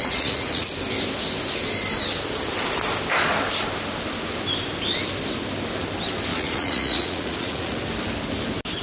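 Black-faced buntings giving a few short, thin, high call notes over a steady background hiss, the loudest around three and a half seconds in, with a brief sharp sound just before them.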